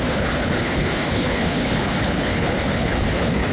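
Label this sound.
floodwater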